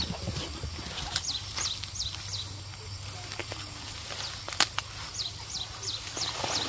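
Rural outdoor ambience: a steady high insect drone, with runs of quick, high, falling chirps at about three a second. One sharp click about five seconds in.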